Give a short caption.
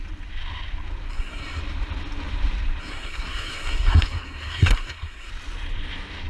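Wind buffeting a helmet camera's microphone over the rumble of mountain-bike tyres rolling down rock and dirt.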